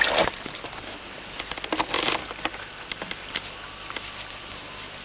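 A small stream running over stones, cut off abruptly under half a second in; after that only faint scattered ticks and rustles.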